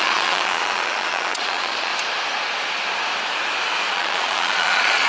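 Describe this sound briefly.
Airbus A320-200 jet engines running at taxi power: a steady rushing noise.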